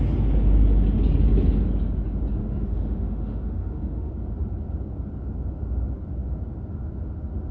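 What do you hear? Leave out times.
Car driving on a city road, its low engine and tyre rumble heard through a dashboard drive recorder.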